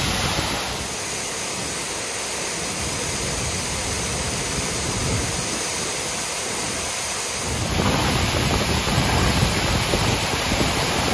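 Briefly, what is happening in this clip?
Waterfall pouring over basalt ledges into a plunge pool: a steady, loud rush of falling water.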